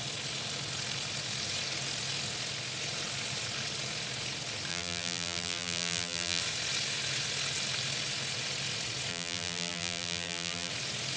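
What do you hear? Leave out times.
Breaded fish pieces deep-frying in a pan of hot oil.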